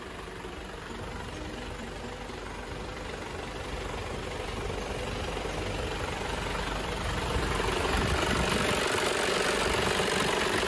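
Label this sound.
truck engine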